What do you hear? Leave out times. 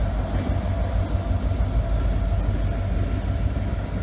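Train rolling past with a heavy steady rumble and the knocking of wheels over the track.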